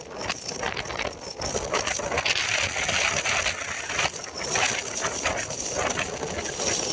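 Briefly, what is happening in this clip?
Surf breaking and washing up the beach, with gusts of wind buffeting the microphone.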